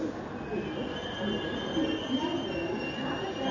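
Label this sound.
train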